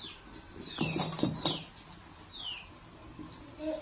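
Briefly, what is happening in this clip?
A few knife clicks as tomato is sliced over a steel bowl.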